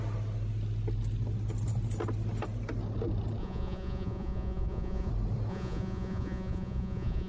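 Touchless automatic car wash spraying a car, heard from inside the cabin: a steady hiss of water over a low hum. About two seconds in come a few short, sharp clicks and knocks.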